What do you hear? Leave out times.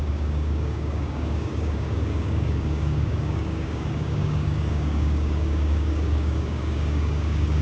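Passenger train moving slowly through a station platform.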